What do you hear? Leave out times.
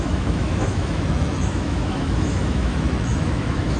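Steady low rumble of roadside street noise, mainly passing traffic, with no single event standing out.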